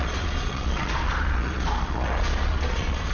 Dripping roof, Derelict games hall, Spreepark
Drips falling onto stone, metal and wood in the derelict games hall. Derelict former East Berlin fun fair now abandoned, overgrown and completely surreal.
Berlin, Germany, 10 December 2011